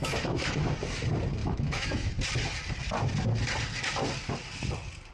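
Calves shuffling through a metal livestock trailer, their hooves knocking and clattering on the floor and walls, with a plastic rattle paddle rattling as it is shaken behind them to drive them forward.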